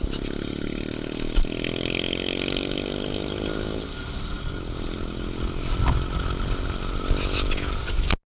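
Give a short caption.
Motorcycle engine running while riding a gravel trail.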